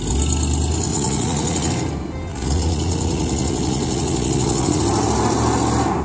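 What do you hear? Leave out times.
1984 Lazy Daze motorhome's engine idling.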